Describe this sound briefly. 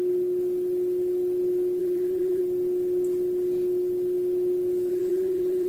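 A steady, unbroken hum on one pure tone.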